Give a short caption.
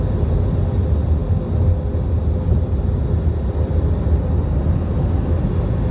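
Jet airliner cabin noise heard at a window seat in flight: a steady engine drone and airflow rumble with a faint steady hum.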